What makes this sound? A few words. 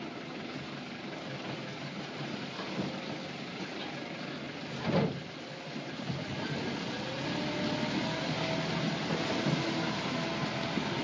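tractor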